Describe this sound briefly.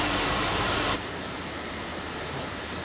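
Steady machine hum with a constant drone under an even rushing noise, like ventilation or refrigeration running.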